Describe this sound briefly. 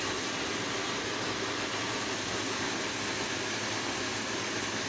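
A grain mill with a hopper-fed round grinding housing running steadily. It gives an even, loud grinding noise over a constant low hum.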